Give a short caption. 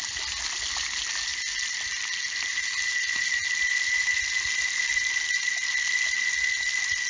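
Fish frying in oil in a pan over a wood fire: a steady sizzle, with a steady high-pitched drone over it.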